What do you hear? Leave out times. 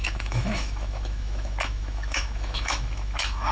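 A person biting and chewing a large piece of chili-coated abalone close to the microphone.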